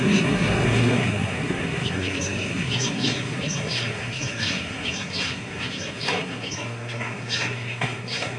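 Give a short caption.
Zebra finch calls: many short, sharp chirps in quick runs.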